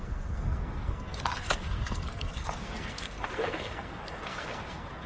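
Shallow seawater splashing and trickling as a hand reaches and gropes in it, with a few small sharp splashes about one and a half seconds in and again after three and a half seconds, over a steady low rumble.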